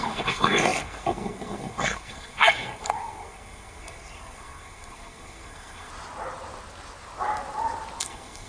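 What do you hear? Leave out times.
Central Asian Shepherd Dog puppies play-fighting.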